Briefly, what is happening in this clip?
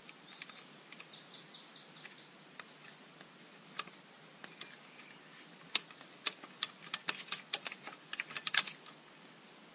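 Small metal tools clicking and tapping against wires and a circuit board in irregular clusters, during soldering work on a mixer's speed-control board.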